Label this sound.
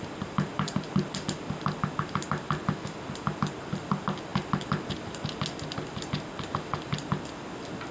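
paint brush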